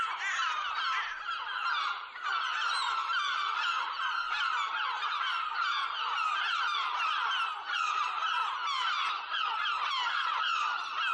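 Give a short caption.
A flock of birds calling continuously, with many short calls overlapping into a steady din.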